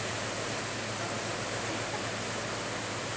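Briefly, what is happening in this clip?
Water rushing and churning through the openings of a wooden canal lock gate into the lock chamber: a steady, loud rushing noise as the lock is being filled. A steady low hum runs underneath.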